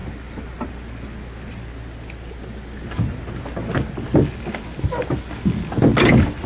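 Scattered knocks and thumps on a wooden floating dock, like footsteps and bumps on the planks, starting about three seconds in; the loudest is a heavy thump about six seconds in.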